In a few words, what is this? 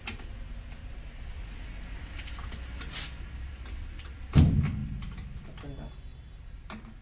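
spanner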